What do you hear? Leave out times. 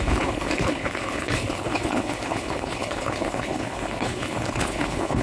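Pot of meat boiling in seasoned water: steady bubbling.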